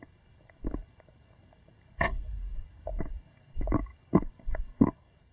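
Underwater sound heard through a submerged camera: irregular muffled knocks and gurgles, about eight of them. The longest and loudest comes about two seconds in, and four follow in quick succession near the end.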